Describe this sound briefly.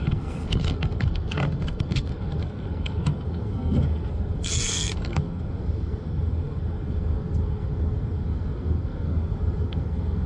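Rod-and-reel fishing gear being handled on a boat: scattered clicks and knocks over a steady low hum.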